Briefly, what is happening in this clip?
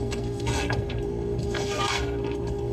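Wooden spatula stirring and tossing fried rice in a large nonstick pan, with a few light scrapes and taps against the pan, over a steady low hum.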